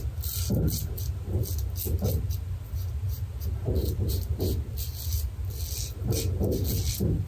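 Double-edge safety razor scraping stubble through shaving lather in short strokes, a quick run of faint scratches over a steady low hum.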